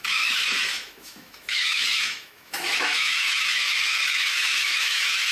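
Small radio-controlled toy car's electric motor and plastic gears whirring in three bursts: two short ones, then one of about three seconds.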